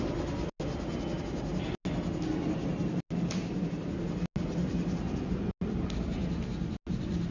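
Coloured pencil scratching back and forth on a paper card as an area is shaded in, cut by brief silent gaps about every second and a quarter.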